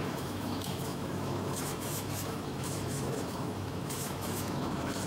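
Felt-tip marker drawing on a folded sheet of paper towel: faint, soft scratching strokes repeating as the outlines are traced, with a small click about a second in.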